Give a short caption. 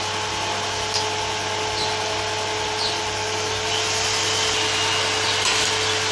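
Manchurian balls deep-frying in a kadai of hot oil.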